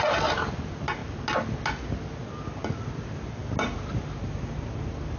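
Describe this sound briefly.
A metal spoon clinking and scraping against a metal pot while stirring a cooked meat filling.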